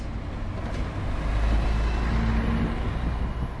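City bus driving past close by, its engine rumble and road noise swelling to a peak about two seconds in, with a steady engine hum, then easing off.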